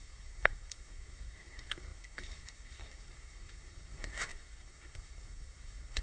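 Light handling noises as new O-rings are worked onto new pump valve seats by hand: small clicks and scrapes of the parts, a brief rustle a little past the middle, and two sharper clicks, one about half a second in and one near the end.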